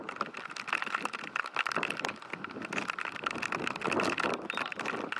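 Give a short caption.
Wind rumbling on the microphone over a five-a-side game on artificial turf, with scattered sharp knocks from kicks and footsteps.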